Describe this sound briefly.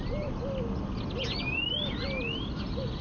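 A chorus of songbirds fading in.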